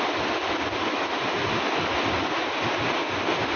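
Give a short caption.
Heavy rain falling steadily on banana leaves, trees and grass, a dense even hiss with no letup.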